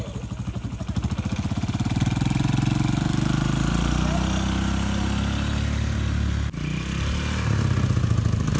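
Four-wheeler (ATV) engine running as it is ridden across a yard, its pitch shifting with the throttle, with a sudden break about six and a half seconds in.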